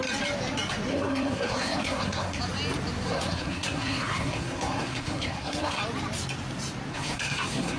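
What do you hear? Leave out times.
Ambient sound at a baseball field: background voices of players and onlookers calling and talking, broken by a few sharp knocks.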